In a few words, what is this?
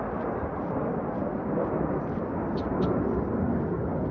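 jet aircraft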